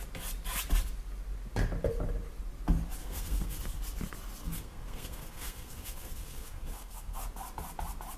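Paintbrush bristles scrubbing paint onto a stretched canvas in many short, irregular strokes.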